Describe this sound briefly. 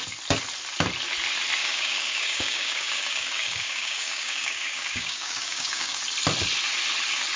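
Bratwurst sausages sizzling in hot fat in a stainless steel frying pan, with a few sharp clinks and knocks of metal tongs and a knife against the pan.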